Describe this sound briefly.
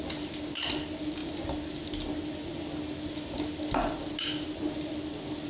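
A spoon stirring sticky, still-unset slime in a glass bowl: a steady wet crackle, with a few sharp clicks of the spoon against the glass. A steady low hum runs underneath.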